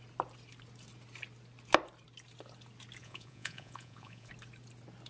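Wooden spoon stirring broth full of sliced vegetables in an enamelled cast-iron pot: the liquid dripping and lapping in small scattered ticks, with one sharp knock about one and a half seconds in.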